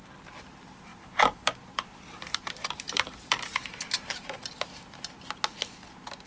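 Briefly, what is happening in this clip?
Scattered light clicks and taps of a metal binder ring mechanism and a marker being handled on a binder cover.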